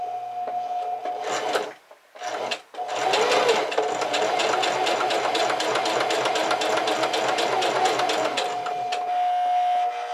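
Singer electric sewing machine stitching flannel fabric: the motor hums under a fast, even clatter of the needle. It runs briefly, stops for about a second, then starts again about three seconds in and sews steadily to the end.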